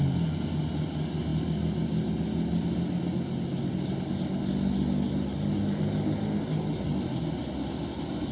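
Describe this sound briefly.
Mitsubishi Fuso dump truck's diesel engine running as the truck crawls through mud.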